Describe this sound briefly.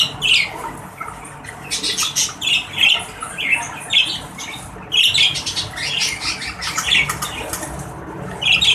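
Caged exhibition budgerigars chirping and chattering in clusters of short, high calls.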